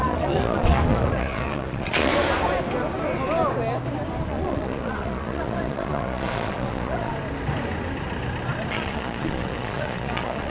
Piazza Campo de Fiori, Roma RM, Italy - Closing market at Campo deFiori
Market closing, pedestrians
Fin de marché, passants